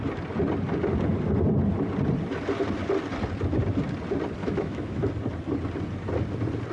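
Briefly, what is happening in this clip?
A storm on the soundtrack.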